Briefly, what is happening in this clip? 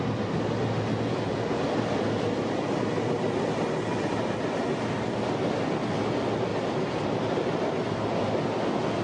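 JR Freight container train, hauled by an electric locomotive, running over a steel girder bridge.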